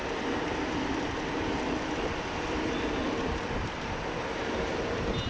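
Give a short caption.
Steady road noise of a Xiaomi Mi Pro 2 electric scooter being ridden through traffic: wind buffeting the microphone and tyre rumble, with the engines of cars and vans running close alongside.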